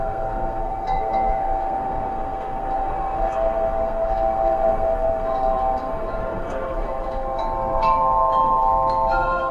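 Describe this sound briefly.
Wind chimes ringing, long tones at several pitches starting at irregular moments and overlapping.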